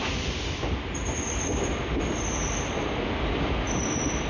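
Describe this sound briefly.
ICF passenger coach rolling slowly alongside a platform as the train slows, with a steady rumble.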